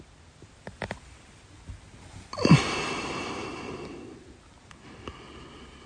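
A person breathing out heavily, a long sigh about two and a half seconds in that fades over a second and a half, winded after running a mile and a half. A few faint clicks come before it.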